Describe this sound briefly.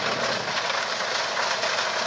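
FAE MTL tractor-mounted PTO rock grinder crushing river stones: a steady heavy tractor engine working under load, with dense crunching and grinding of rock in the rotor chamber.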